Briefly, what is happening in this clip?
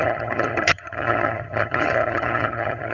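Paintball markers firing.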